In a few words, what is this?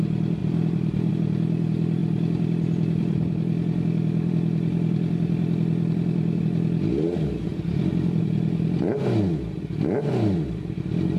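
motorcycle exhaust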